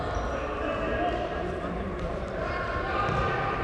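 Indoor futsal play in a sports hall: the ball is kicked and bounces on the wooden gym floor, with a couple of sharp knocks about halfway through. Players' voices and calls echo in the hall throughout.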